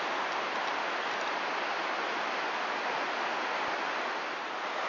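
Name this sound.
stream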